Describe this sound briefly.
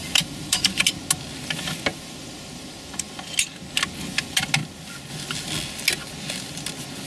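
About a dozen sharp, brief clicks and taps at irregular intervals, some in quick clusters.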